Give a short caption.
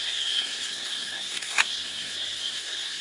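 Steady chirring of night insects in a high, continuous chorus.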